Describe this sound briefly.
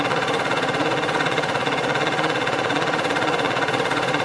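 8mm film projector running steadily, its motor and film mechanism making a constant hum and whirr with several fixed tones.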